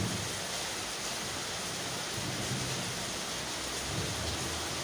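Heavy rain falling steadily on a wet street, an even hiss, with a low rumble swelling up a few times.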